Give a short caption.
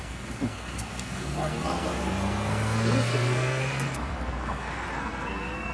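Road traffic passing on a highway: car engines running and now and then pulling away with a rising pitch, over a steady background of road noise.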